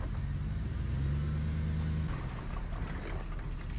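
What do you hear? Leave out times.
Chevrolet Silverado pickup engine pulling a boat trailer up a ramp, accelerating under load.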